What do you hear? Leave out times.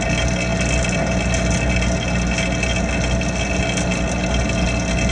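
Steady mechanical hum of a pond water pump, heard underwater: a low rumble with several steady tones over a constant watery hiss.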